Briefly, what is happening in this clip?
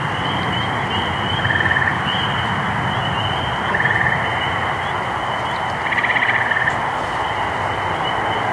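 Night frog chorus from a swamp: a steady, high-pitched calling chorus.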